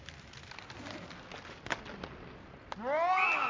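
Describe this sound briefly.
Inline hockey game sound: sharp clacks of sticks, puck and boards throughout, with loud drawn-out calls from voices in the arena several times.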